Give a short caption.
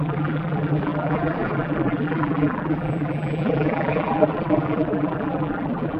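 Helicopter in flight, its rotor and engine giving a steady drone with a fast, even chop of the blades.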